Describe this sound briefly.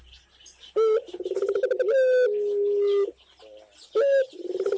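A caged dove, the bird called tekukur in Indonesian, cooing.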